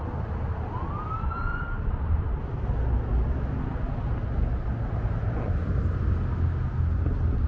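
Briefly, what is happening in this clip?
Police car siren giving short rising whoops over the steady rumble of traffic on a busy multi-lane road.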